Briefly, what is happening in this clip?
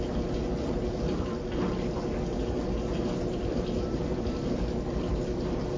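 Kitchen faucet running steadily into a stainless-steel sink.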